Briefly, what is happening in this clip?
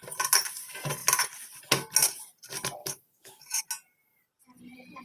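Hands kneading dough in a stainless steel bowl.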